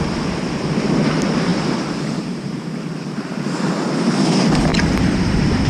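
Surf breaking and washing up a sandy beach in high winter waves, with wind buffeting the microphone. The surf swells louder about five seconds in.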